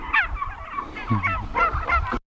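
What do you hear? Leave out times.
A flock of domestic white turkeys calling and gobbling in a busy, overlapping chorus of short warbling calls.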